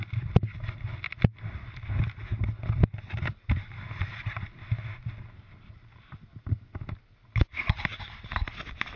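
Muffled low rumbling of wind and handling on an action camera's microphone, broken by several sharp knocks from the camera and ski gear being moved.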